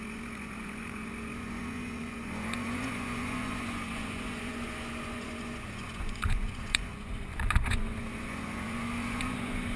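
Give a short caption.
Can-Am Renegade 800 ATV's V-twin engine running under the rider.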